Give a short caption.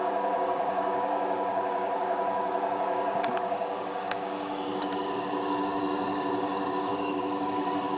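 Hotpoint Ultima WT960 front-loading washing machine spinning its drum at about 800 rpm in the intermittent spin between rinses: a steady motor whine made of several tones.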